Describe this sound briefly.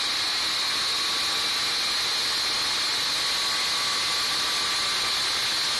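Homemade electric car's DC traction motor free-revving with no load.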